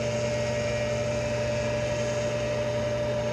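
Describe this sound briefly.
Electric tool post grinder spinning a 3.5-inch dish wheel at about 5,000 RPM, running free with a steady hum and a steady high-pitched tone, before the dresser touches the wheel.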